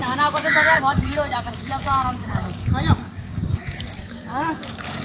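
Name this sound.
bird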